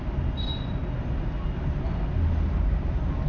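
A spatula stirring and scraping minced meat around an aluminium pot over a gas flame, with a steady low rumble from the burner. The meat's own liquid has almost cooked off.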